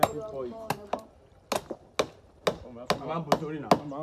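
Sharp knocking strikes, about two a second, like chopping, with a man's voice between them.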